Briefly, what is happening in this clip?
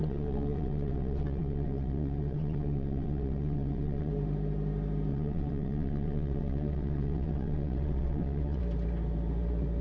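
Vehicle engine running steadily as it drives a rough track, picked up close by a camera on the rear bumper.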